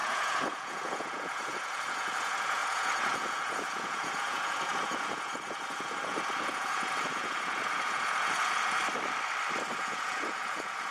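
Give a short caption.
Farm tractor's diesel engine running steadily with a knocking clatter.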